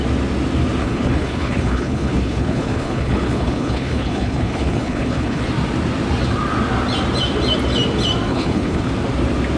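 Steady low hum and hiss of background noise, with a short run of about six quick high chirps near seven and a half seconds in.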